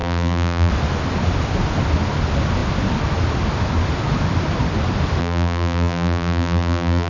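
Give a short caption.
Steady rushing water from a waterfall and the rocky rapids of the brook below it, an even, unbroken hiss.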